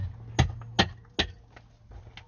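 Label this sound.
adze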